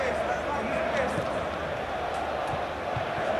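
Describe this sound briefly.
Sounds of a small-sided football game: players calling out over a steady background hiss, with a few dull thuds of the ball being kicked.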